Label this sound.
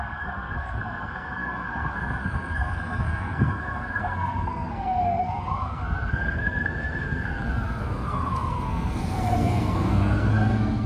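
siren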